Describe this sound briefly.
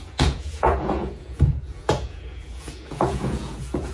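Baklava dough being worked with a wooden rolling pin.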